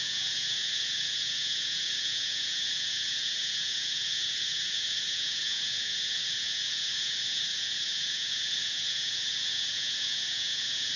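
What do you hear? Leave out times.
Dense insect chorus: a steady, high-pitched drone that holds at an even level without let-up.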